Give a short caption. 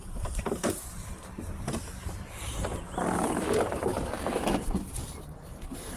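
Handling noise of a person climbing into a velomobile and pulling its canopy down.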